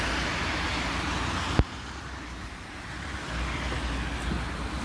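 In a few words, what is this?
car traffic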